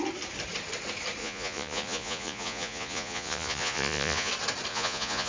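Powered chaff cutter (toka machine) chopping green fodder, a steady, rapid, even clatter over the noise of the machine running.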